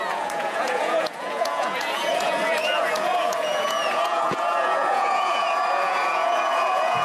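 Concert audience cheering: many voices shouting and whooping over each other, with scattered hand claps.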